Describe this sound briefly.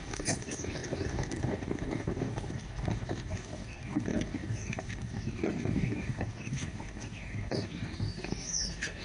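A troop of gray langurs feeding on bananas on sandy ground: scattered soft knocks and taps.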